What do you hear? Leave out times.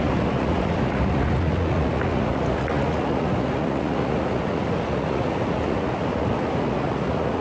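Steady rushing of a swollen, fast-flowing river in flood, an even wash of water noise, with wind rumbling on the microphone at times.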